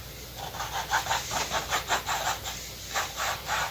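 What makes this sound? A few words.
paintbrush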